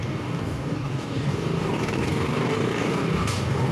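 A motor vehicle's engine running, growing louder from about halfway through, over general street noise.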